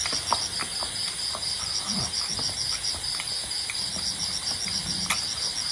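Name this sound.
cricket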